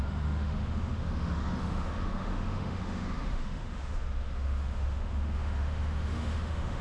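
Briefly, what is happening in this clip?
Refuse collection truck's engine running, its pitch rising and falling with the revs.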